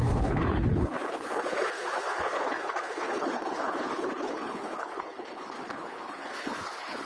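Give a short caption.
1989 Dodge half-ton pickup driving, heard from inside the cab.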